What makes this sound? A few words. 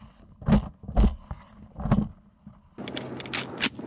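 shotgun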